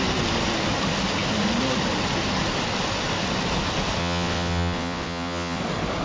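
Mountain stream rushing over a small cascade and across a cobbled stone ford: a steady, loud rush of water that cuts in suddenly a moment in.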